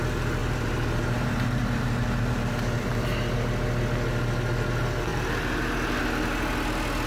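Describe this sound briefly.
TimberJack forestry machine's diesel engine idling steadily, heard inside the cab.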